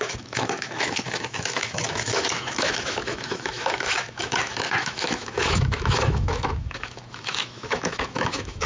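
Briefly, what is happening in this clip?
Plastic shrink wrap crinkling and tearing as it is peeled off a cardboard trading-card deck box, in quick irregular crackles.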